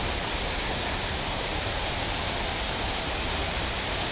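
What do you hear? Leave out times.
Steady rush of fountain water splashing into stone pools.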